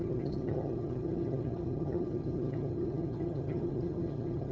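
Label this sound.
background hum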